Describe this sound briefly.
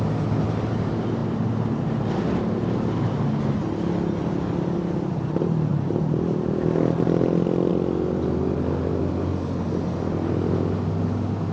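Honda CB150R single-cylinder engine running under way, its pitch rising as it revs up and falling as it eases off, several times over, with wind and road noise.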